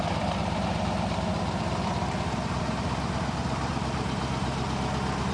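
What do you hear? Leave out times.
A 1968 Corvette's 1972 LT-1 350 small-block V8 idling steadily through side exhaust, with a fast, even low rumble.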